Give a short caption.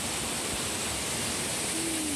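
Waterfall plunging into a pool, a steady, even rush of falling water.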